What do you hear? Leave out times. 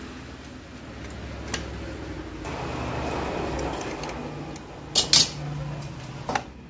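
Small metallic clicks and clinks of a power transistor being handled and set against the metal heatsink of a CRT TV power-supply board.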